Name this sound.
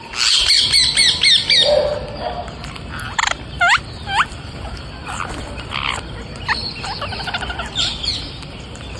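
parakeet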